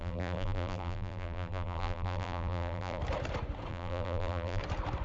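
Car being driven: a steady low rumble of engine and road noise.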